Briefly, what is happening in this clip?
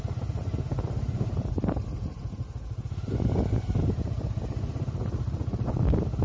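Motorcycle engine running at low speed on a bumpy dirt track, with knocks and clatter from the bumps.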